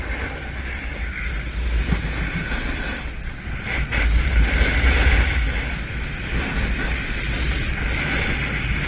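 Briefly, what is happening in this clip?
Snowboard sliding and carving down a snow slope, a steady scraping hiss of the board on the snow, with wind rumbling on the microphone.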